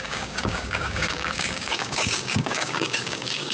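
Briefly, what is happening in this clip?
Bubble wrap crinkling and crackling as hands handle and pull it off a boxed keyboard.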